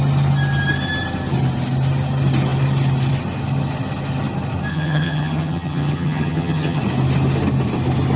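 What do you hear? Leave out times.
A Komatsu PC350 hydraulic excavator's diesel engine runs steadily while the boom and bucket are worked. The engine note swells and eases with the load.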